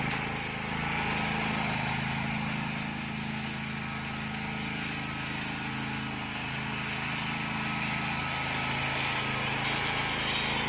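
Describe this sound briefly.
Engine of an Exmark Turf Tracer 48-inch walk-behind commercial mower running steadily while the mower is driven across the lawn.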